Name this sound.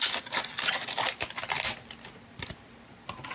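foil wrapper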